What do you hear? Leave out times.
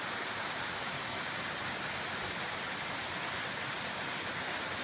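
Rushing water of a waterfall pouring over rock into a gorge, a steady hiss-like roar.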